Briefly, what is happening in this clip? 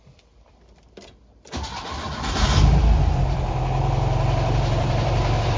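Porsche 914 engine cold-starting: after a couple of small clicks.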